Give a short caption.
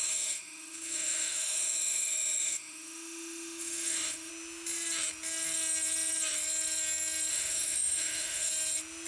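Handheld rotary tool running with a steady whine as its bit grinds the inside of a die-cast metal toy car body, with a scratchy rasp of the cutter on the metal.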